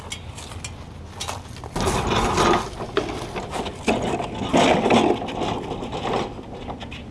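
A Walker mower deck being moved on a small wheeled dolly over a concrete driveway: a rolling scrape about one and a half seconds in, then several metal clanks and knocks.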